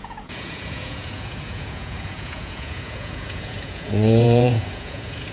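Cooking oil with melting margarine sizzling in a wok: a steady frying hiss that starts abruptly about half a second in.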